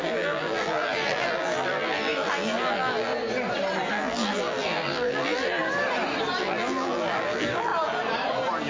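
Congregation chatter: many people talking at once in overlapping conversations, a steady hubbub of voices filling a large room.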